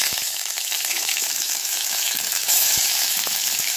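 Chopped onion sizzling in hot olive oil: a loud, steady frying hiss with scattered small crackles and pops.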